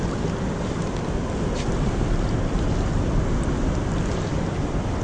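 Water sloshing and splashing as a pike is drawn into a landing net beside a float tube, over a steady low rumble of wind on the microphone. A sudden louder splash comes at the very end.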